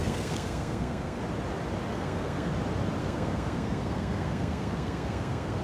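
Ocean surf: waves washing in as a steady rushing noise.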